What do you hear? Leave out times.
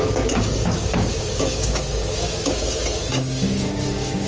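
Stir-frying in a steel wok: a metal ladle repeatedly clanks and scrapes against the pan at an irregular pace as the food sizzles.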